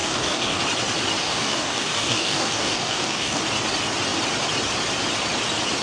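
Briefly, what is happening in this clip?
Plasser & Theurer PM 1000 URM track machine working: a steady, unbroken hissing and grinding noise from its conveyors and the gravel pouring out of its chutes, strongest at the high end.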